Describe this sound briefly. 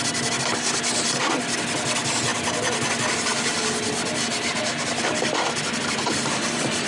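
A cloth rag rubbing over a wooden board.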